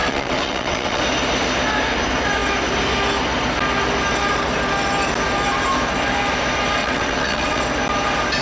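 VIA Rail passenger coaches rolling past on the rails, a steady rumble of wheels on track. Short, repeated whining tones come and go over it.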